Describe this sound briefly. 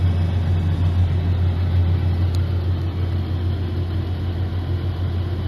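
Vehicle engine running steadily, heard from inside the cab as a loud, even low hum.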